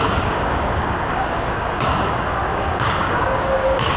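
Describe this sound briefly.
A basketball bouncing on a gym floor.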